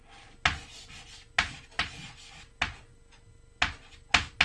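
Chalk drawing on a chalkboard: a series of short scratching strokes and taps, irregularly spaced and coming faster near the end.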